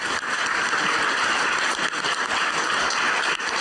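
Steady applause from a roomful of people clapping their hands, greeting the end of a speech.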